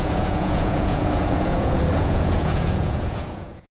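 Interior of a moving bus: steady engine and road noise rumbling in the cabin. It fades out near the end and then cuts off abruptly to silence.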